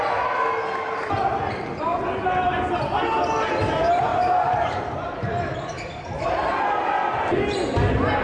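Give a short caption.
Live game sound of indoor basketball: the ball bouncing on the hardwood court again and again, with players' and spectators' voices ringing in the gym.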